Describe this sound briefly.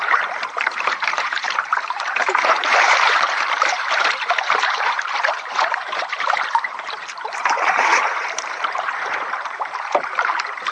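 Water splashing and gurgling against a kayak in choppy, turbulent eddy water of a tidal river current.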